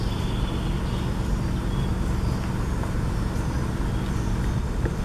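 A steady low rumble fills the sound, with a few faint, short, high bird notes now and then in the forest.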